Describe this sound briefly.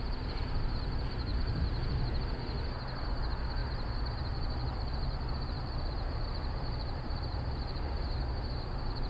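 Field insects trilling steadily in a high, finely pulsing band, over a constant low rumble.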